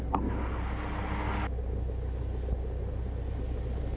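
Cessna Skyhawk's piston engine idling in the cabin, a steady low rumble. A band of hiss rides over it and cuts off suddenly about one and a half seconds in.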